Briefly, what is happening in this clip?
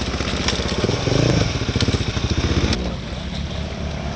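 Street ambience of people talking and motorcycle engines running, with a steady low hum.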